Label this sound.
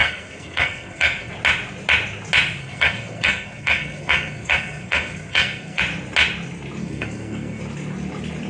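ticking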